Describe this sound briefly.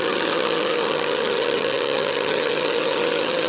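Full-size Jeep Cherokee's engine revving up and held at high revs for a burnout, with the rear tyres spinning and hissing on the pad.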